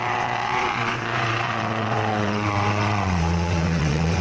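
Engine of a small 4x4 off-roader working hard as it climbs a steep dirt hill. Its pitch sags about three seconds in as it labours, then rises again near the end.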